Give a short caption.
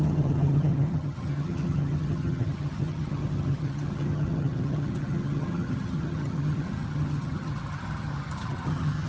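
Thunder from a nearby lightning strike.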